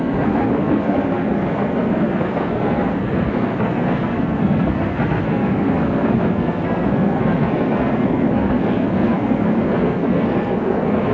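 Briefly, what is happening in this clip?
Long freight train of open-top gondola wagons rolling past at steady speed: continuous rolling noise of steel wheels on rails.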